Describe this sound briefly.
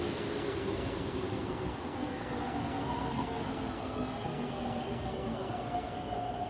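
Electric commuter trains moving along a station platform: a steady rumble under motor whine in several tones that slide in pitch. The sound grows louder as a red train pulls in.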